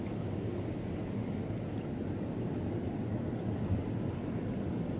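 Steady low outdoor rumble, largely wind on the microphone, with a faint steady high-pitched hiss above it.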